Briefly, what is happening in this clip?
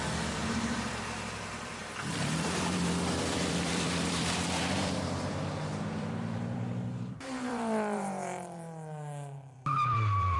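Vehicle engine heard from inside a moving pickup's cab, revving up and easing off with abrupt jumps between takes.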